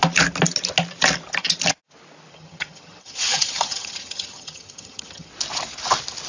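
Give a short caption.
Hands squeezing and kneading glossy slime in a bowl: wet squelching with many sharp sticky pops and crackles.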